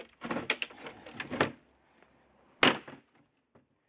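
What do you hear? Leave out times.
Pathfinder Scout Tomahawk chopping into a wooden door panel.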